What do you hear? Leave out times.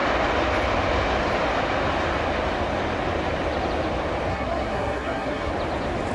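Freight train's cars rolling past on the rails: a steady rumble of wheels on track that slowly grows fainter.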